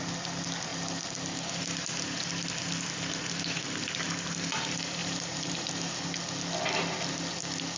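Lumpia (spring rolls) sizzling in hot oil in a frying pan, with a steady crackle of many small pops over a low steady hum.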